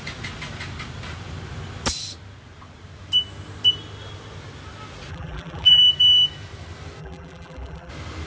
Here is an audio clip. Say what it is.
Sound of air pump at a gas station
Sound of an air pump at a gas station (often known as a petrol bunk or a petrol pump locally) in Bengaluru, Karnataka state, India in a winter evening.
air-pump, Bengaluru, bengaluruconfinementsoundscape, gas-station, India, Karnataka